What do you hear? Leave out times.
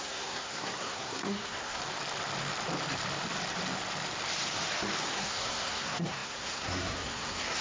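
Blended spice paste frying in oil in a nonstick wok, a steady sizzle, with a few light knocks of the wooden spatula stirring it.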